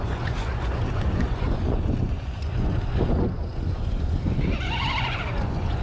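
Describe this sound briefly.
Steady low rumble of the sportfishing boat under way, its engine drone mixed with wind on the microphone.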